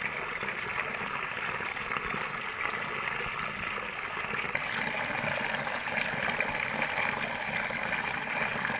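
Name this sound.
stream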